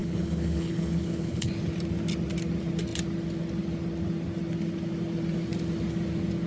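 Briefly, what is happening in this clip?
A steady, low mechanical hum with a few light clicks and taps scattered through it.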